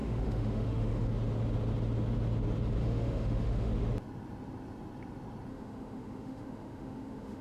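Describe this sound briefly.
Car driving on a wet road, heard from inside the cabin: steady engine and tyre noise with a low hum.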